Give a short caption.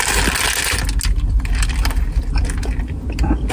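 Paper fast-food bag and the paper wrapper of a McDonald's Bacon & Egg McMuffin rustling and crinkling as the food is taken out and unwrapped.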